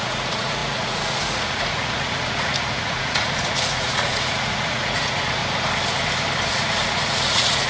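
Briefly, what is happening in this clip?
Fire engine running steadily, with a few crackles from the burning building.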